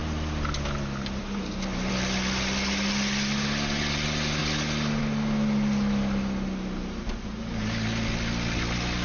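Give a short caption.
Turbocharged Nissan Micra engine running at low revs with a leaking exhaust: the turbo has dropped off the manifold and hangs on two loose bolts.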